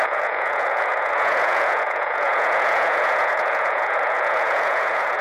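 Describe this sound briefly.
Hiss from a VHF FM receiver tuned to the ISS downlink with no voice on it, static confined to the radio's narrow audio band.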